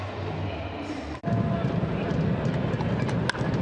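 Ballpark crowd noise from a baseball broadcast, which changes abruptly and gets louder about one and a half seconds in as one clip cuts to the next. Near the end comes a single sharp crack of a bat hitting the ball hard.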